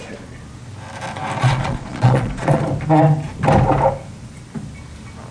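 Handling sounds as the heavy metal platter of a Garrard 301 turntable is taken off its spindle: a few knocks and scrapes, the sharpest about three and a half seconds in, mixed with brief voice sounds.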